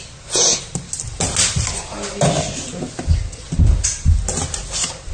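A knife scoring the shells of raw chestnuts on a thin wooden cutting board: faint, scattered clicks, scrapes and taps, with a few soft low knocks around three to four seconds in.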